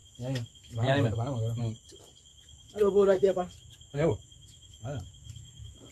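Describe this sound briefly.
Crickets trilling steadily at a high pitch behind a conversation between several people.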